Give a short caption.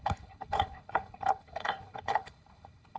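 Kitchen knife chopping garlic cloves on a wooden cutting board: runs of quick knife strikes on the wood, each a short ringing knock.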